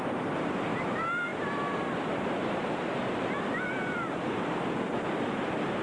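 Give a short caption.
Ocean surf breaking and washing up a sandy beach, a steady rushing noise.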